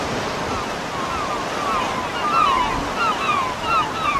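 Surf washing and breaking on a shore, a steady rushing hiss. From about a second in, gulls call over it in a run of short falling notes, a few a second.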